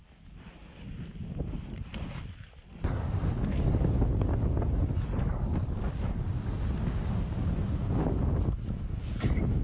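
Wind buffeting the camera microphone, moderate at first and then suddenly loud and steady from about two and a half seconds in, as the paraglider pilot runs down the snow slope to launch and the airflow over the microphone rises.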